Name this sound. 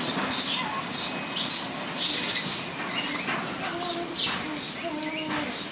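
chirping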